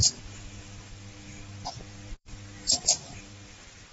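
Computer mouse button clicking: two quick clicks at the start and two more about three seconds in, over a faint low hum.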